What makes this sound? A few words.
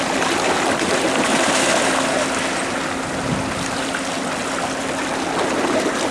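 water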